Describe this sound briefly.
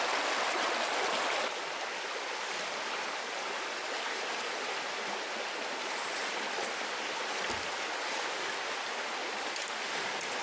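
Shallow stream running over stones.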